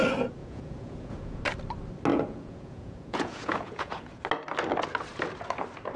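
A brown paper lunch bag rustling and crinkling as things are pulled out of it, with sharp knocks of a bowl, plate and other items set down on a wooden table. The rustling and clatter grow busier in the second half as the bag is upended and shaken out.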